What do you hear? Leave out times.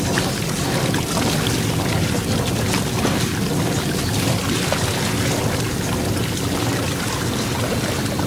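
Boat motor running steadily, with water washing against the hull.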